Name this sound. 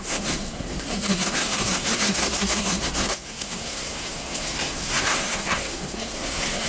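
hand saw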